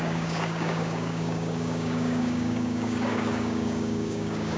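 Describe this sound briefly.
A steady low motor hum, several tones held level throughout, starts suddenly and runs on under a rough hiss.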